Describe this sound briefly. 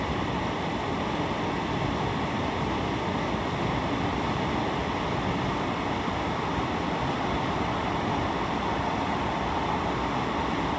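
Steady road and tyre noise of a car cruising along a multi-lane highway, heard from inside the cabin.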